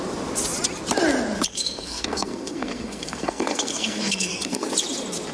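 Tennis arena crowd hushed between points: a low murmur with a few scattered voices, and several sharp taps and knocks.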